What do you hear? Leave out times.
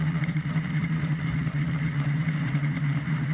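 The electric motors and propellers of a tricopter, heard from a camera mounted on it, give a steady buzzing hum. Its pitch shifts a little a few times as the throttle changes.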